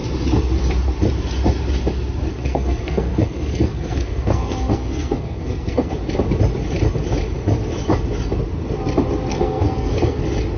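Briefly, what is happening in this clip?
Coaches of a diesel-hauled express train passing close by: a steady rumble with rapid clickety-clack of wheels over the rail joints.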